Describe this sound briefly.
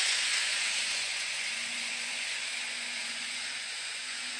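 Model train running on the layout's track.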